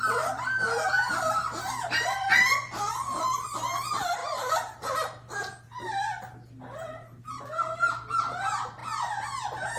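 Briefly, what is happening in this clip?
Seven-week-old Cardigan Welsh Corgi puppy whining and crying almost without a break, in high, wavering cries with a couple of brief pauses. The puppy is shaking and nervous.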